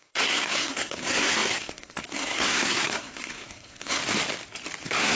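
Footsteps crunching through thin snow over dry leaves and twigs, in uneven surges with sharp snaps, starting after a brief silence.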